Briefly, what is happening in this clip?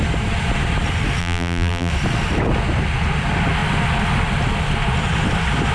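Wind buffeting a microphone carried at racing speed in a bicycle criterium: a steady rush with a rumbling low end.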